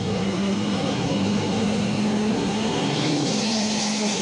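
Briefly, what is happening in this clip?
Limited Pro Stock pulling tractor's diesel engine running flat out under load as it pulls the sled, holding a steady pitch.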